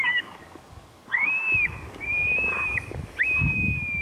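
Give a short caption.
Coyote howls and yips.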